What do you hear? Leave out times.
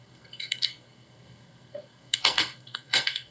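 Small plastic internal part of an LG K120 phone being pressed into the phone's plastic frame: a few faint ticks.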